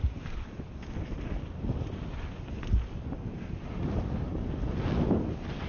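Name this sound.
wind noise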